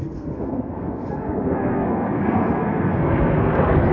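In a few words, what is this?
airplane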